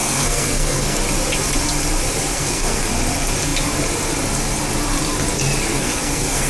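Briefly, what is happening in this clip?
Pakoda (gram-flour fritters) deep-frying in hot oil in a steel kadai: a steady sizzle with scattered small pops and crackles. The oil is still bubbling hard, a sign that the pieces are not yet cooked through inside.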